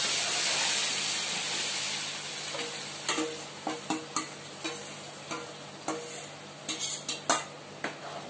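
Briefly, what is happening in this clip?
A watery onion, tomato and green chilli paste hitting hot oil in a kadai, sizzling hard as its water meets the oil.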